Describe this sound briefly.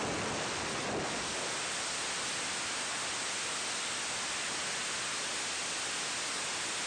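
Loud, steady rush of freefall wind buffeting the microphone of a skydiver's head-mounted camera.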